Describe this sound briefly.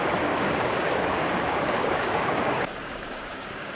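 Shallow Bright Angel Creek running over rocks in small riffles: a steady rush of water.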